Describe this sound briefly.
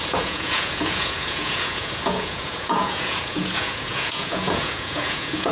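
Sliced onions sizzling as they fry in a stainless steel pot, stirred with a spatula that scrapes and knocks against the pot at irregular intervals. The onions are being browned.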